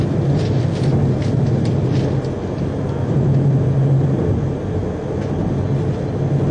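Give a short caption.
Running noise heard from inside an E3-series Akita Shinkansen Komachi car: a steady rumble of the train rolling along the line.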